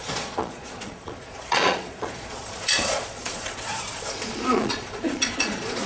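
A metal spoon clinking and scraping in an enamel pot, with a sharp clink about one and a half seconds in and another about a second later.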